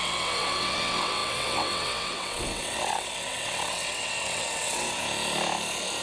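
Small 3-inch random orbital polisher with a 12 mm throw running a blue foam cutting pad and compound over piano-black trim. Its motor whine holds a steady pitch, then cuts off suddenly near the end.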